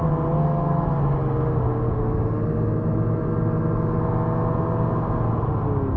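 Ski-Doo snowmobile engine running under way at a fairly steady speed, its pitch easing down slightly about one and a half seconds in, then dipping near the end and climbing again as the throttle is worked.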